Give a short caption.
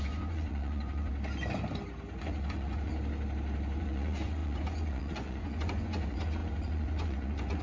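Garbage truck engine running steadily.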